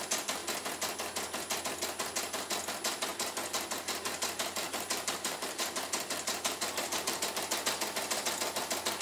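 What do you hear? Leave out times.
CNY E900 computerized embroidery machine stitching, its needle running in a fast, steady rhythm, running smoothly without thread breaks.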